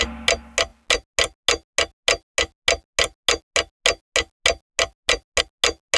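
A steady clock-like ticking, about three and a half ticks a second, with nothing else under it.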